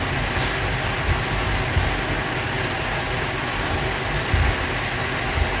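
Steady low background hiss and hum of room noise, with a few faint soft bumps and no distinct event.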